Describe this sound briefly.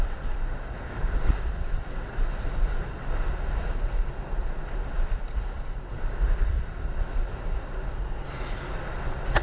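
Wind buffeting the microphone during a downhill ski run.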